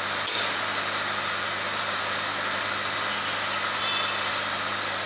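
Steady hum and hiss of running equipment at an indoor fish tank, with one sharp knock just under half a second in.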